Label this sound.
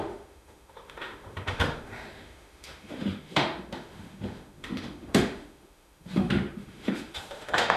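light fixture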